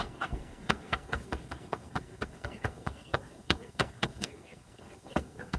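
A paint-loaded sponge dabbed again and again onto paper and into a plastic paint tray: faint, quick, irregular taps, about four a second.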